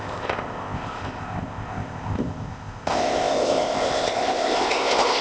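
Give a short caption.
Skateboard wheels rolling on concrete and asphalt, with several sharp clacks of the board hitting the ground.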